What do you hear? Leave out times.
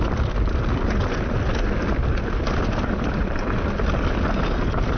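Wind buffeting the microphone of a handlebar-mounted camera on a mountain bike being ridden over a loose, stony trail, mixed with tyres crunching on gravel and the bike rattling.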